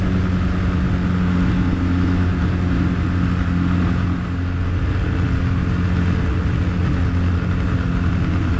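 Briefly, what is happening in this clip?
Motorcycle engine running steadily at road speed, heard from on board the bike.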